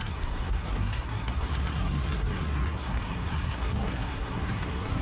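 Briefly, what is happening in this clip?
Rain falling steadily, with an uneven low rumble underneath and a few sharp ticks.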